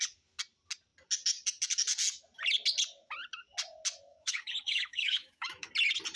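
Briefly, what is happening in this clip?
Several pet budgerigars chattering and warbling.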